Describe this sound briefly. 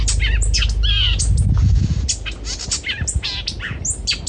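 A small songbird singing busily: quick runs of short chirps and swooping notes, broken by a few buzzy phrases.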